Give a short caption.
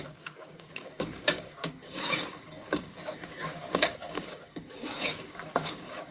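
A steel ladle scraping and knocking against a metal pot in quick strokes, stirring turmeric and chilli powder into the roasted gram-flour base of Sindhi kadhi.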